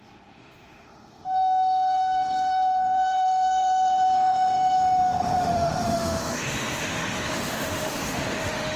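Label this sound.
passenger train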